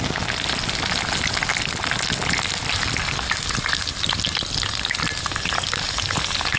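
Breaded chicken pieces deep-frying in hot oil: a steady sizzling hiss with scattered pops and crackles, which grow sparser and sharper from about three and a half seconds in.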